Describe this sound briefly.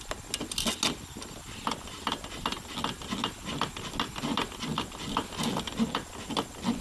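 Irregular clicks and small metallic rattles of hand tools on hardware: a screwdriver and wrench tightening a bolt and nylon lock nut on a kayak rudder bracket.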